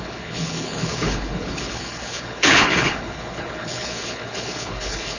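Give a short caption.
Aerosol can of Dupli-Color vinyl and fabric paint spraying in short bursts over plastic seat trim.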